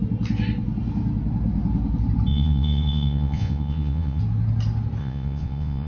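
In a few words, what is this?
vehicle engine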